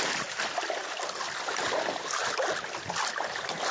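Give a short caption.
Water rushing and splashing along the hull of a Laser sailing dinghy under way, in irregular slaps, with wind buffeting the microphone.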